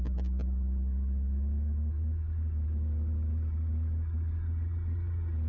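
A steady low engine-like rumble, with a faint hum whose pitch creeps slowly upward. A quick run of four sharp clicks comes just after the start.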